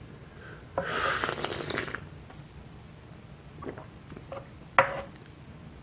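A person slurping tea from a small tasting cup, one loud airy slurp about a second in lasting about a second. A few light clicks follow, with a sharper click about five seconds in, as porcelain cups are handled on the wooden tea tray.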